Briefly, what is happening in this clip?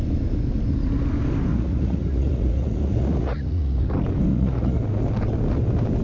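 Heavy wind buffeting on the microphone of a riding motorcycle, with the engine's steady tone faintly underneath.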